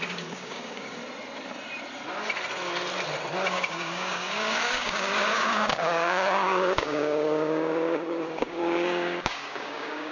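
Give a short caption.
A rally car driven hard on a special stage, its engine revving up and dropping repeatedly through gear changes as it approaches and passes.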